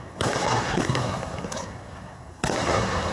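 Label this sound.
firework cake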